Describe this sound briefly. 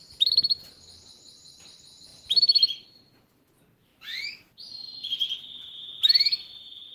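Canary singing.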